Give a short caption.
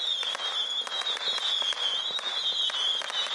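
Winda 'Star Spangled Saturn' 440-shot saturn missile battery firing nonstop: a rapid stream of sharp pops and crackles over a steady high whistle from the whistling shots.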